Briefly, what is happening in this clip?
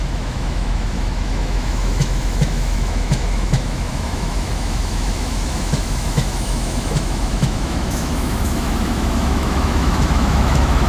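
CrossCountry Class 43 HST (InterCity 125) running past the platform.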